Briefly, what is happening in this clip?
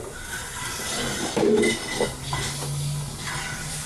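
Handling noises from a hand on a plastic RC drift-car body: light rubs and small clicks.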